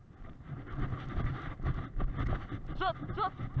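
Wind buffeting and movement knocks on a body-worn camera as its wearer walks over grass, louder from about a second in. Near the end comes the first of a herder's short, repeated calls driving the sheep.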